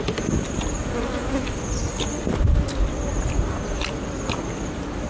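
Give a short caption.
Insects droning steadily at a high pitch.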